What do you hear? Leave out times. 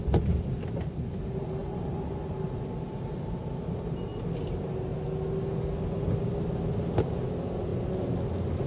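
Car driving on a wet road, heard from inside the cabin: a steady rumble of engine and tyres, the engine's pitch drifting slightly up and down, with a few bumps and scattered short clicks.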